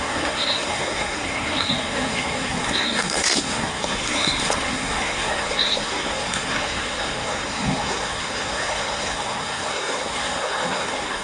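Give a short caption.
Shallow rocky brook flowing and trickling over stones.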